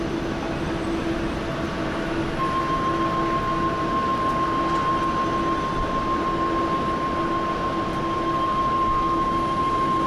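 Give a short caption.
Jet airliners taxiing on idle thrust, among them a United Boeing 777.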